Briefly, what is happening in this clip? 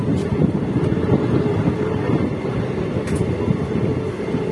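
Passenger train coaches rolling along the rails as the train pulls out of a station, heard from an open coach doorway: a steady low rumble of wheels on track with a couple of faint clicks.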